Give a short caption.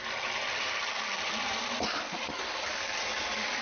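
Hot tempering oil with mustard seeds, dried red chillies, curry leaves and shallots sizzling as it meets the chicken kuruma.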